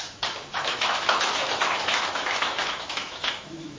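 Brief applause from a small seated audience: a few separate claps at first, then many hands clapping together, stopping about three and a half seconds in.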